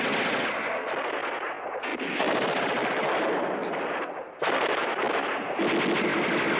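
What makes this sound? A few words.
machine gun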